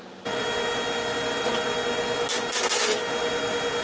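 Wire-feed flux-core welder: a steady hum starts about half a second in, then a brief burst of sharp arc crackles about two and a half seconds in as a bolt is tack welded into the end of a steel seat-post tube.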